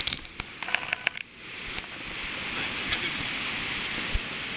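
Steady rush of river water pouring over a weir. In the first second and a half a cluster of irregular clicks and knocks comes through while the rush briefly drops away.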